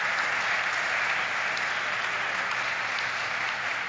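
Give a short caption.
Audience applauding.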